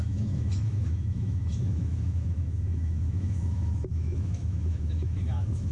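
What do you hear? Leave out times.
Interior of a UIC-Z Intercity passenger coach in motion: a steady, loud low rumble of the wheels running on the rails, with a few light clicks and knocks along the way.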